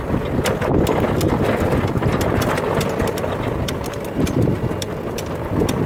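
Footsteps crunching on a gravel dirt track, with scattered small crackles of grit underfoot; the heaviest step lands about half a second in.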